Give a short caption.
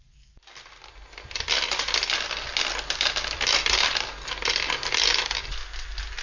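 Marbles clattering and rolling down a motorized plastic marble run's tracks and tubes.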